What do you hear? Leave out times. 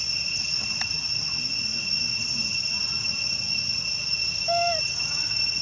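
Steady high-pitched drone of insects.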